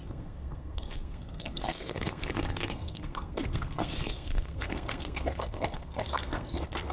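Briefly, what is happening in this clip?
Close-miked eating of octopus in red sauce: wet, sticky chewing and biting with crackly clicks.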